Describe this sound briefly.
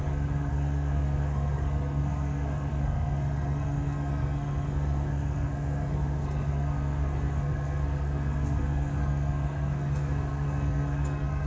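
Steady cabin noise inside an Airbus A320 flying through cloud: the jet engines and airflow make a loud, unbroken low hum with a few steady tones above it.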